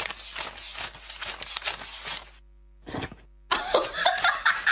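Paper banknotes flicked through one by one as they are counted, a quick run of papery ticks that breaks off about halfway. It is followed by a faster run of ticks mixed with giggling.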